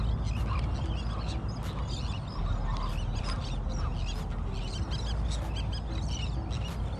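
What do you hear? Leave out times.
A large flock of seabirds calling continuously, many short, overlapping cries, over a low rumble of wind on the microphone.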